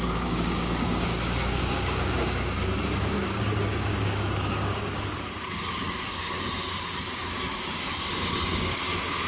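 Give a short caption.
Kubota M6040SU tractor's four-cylinder diesel engine running steadily under load while pulling a rotavator through wet mud.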